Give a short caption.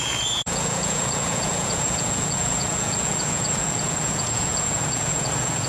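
Forest ambience: insects keep up a steady high-pitched drone over a low hum.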